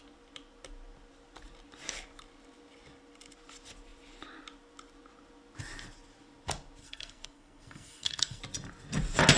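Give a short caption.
Small clicks and taps of hands working the rail loose from the body of an Umarex HDX 68 air shotgun, with a few louder knocks.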